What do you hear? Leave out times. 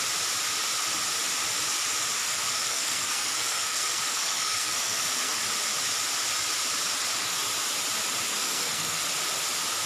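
Small waterfall pouring down a rock face and splashing into a shallow pool: a steady, unbroken rush of water.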